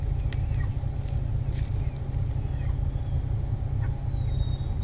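Chickens clucking softly, a few short calls, over a steady low rumble and a faint steady high hiss.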